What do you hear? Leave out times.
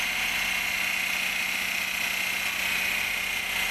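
JCB JS200 hydraulic excavator's diesel engine running steadily, with a constant high whine over a low hum. Its hydraulic pump is worn, growling and rough-running.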